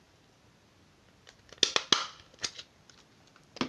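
Handheld stapler snapping shut to drive a single staple through a small stack of fan-folded paper: two sharp clicks close together about two seconds in, followed by a couple of lighter clicks.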